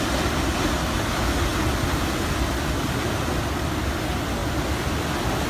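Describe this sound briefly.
Heavy surf of 1–2 m waves breaking and washing up the beach.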